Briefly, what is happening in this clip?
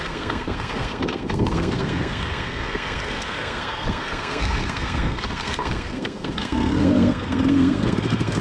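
Dirt bike engine running at low revs while the bike descends a steep trail.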